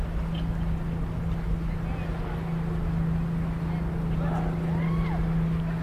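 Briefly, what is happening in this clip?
A steady low hum at one unchanging pitch, over a low rumble, with faint voices of people around.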